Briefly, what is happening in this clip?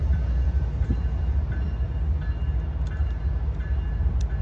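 CSX diesel locomotives running as they move away along the track, a steady low rumble.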